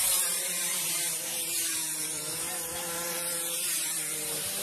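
Several racing scooters (pasolas) running flat out down a dirt strip, their small engines making a steady buzz that holds nearly one pitch.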